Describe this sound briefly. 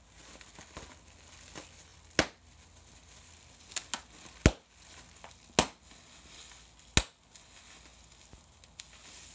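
Plastic bubble wrap being twisted and squeezed by hand: steady crinkling with single sharp pops of bursting bubbles.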